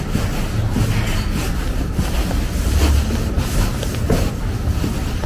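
Low, steady city rumble with faint, irregular scuffs and taps of footsteps on stone paving.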